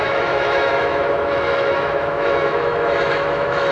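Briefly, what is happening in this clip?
Nathan K5LA five-chime air horn on an Amtrak F59PHI locomotive sounding one long held blast, growing louder as the train approaches.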